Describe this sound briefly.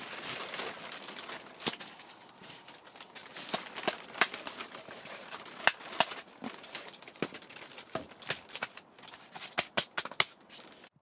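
Split firewood being handled and stacked by hand: irregular sharp knocks and clatters of wood on wood over a continuous rustling.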